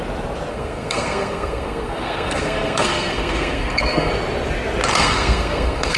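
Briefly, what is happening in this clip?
Badminton rally.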